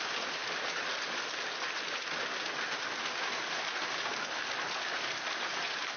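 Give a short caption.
Hailstorm: hail and rain falling steadily, a dense, even hiss of pellets striking the pavement, lawn and wooden porch deck.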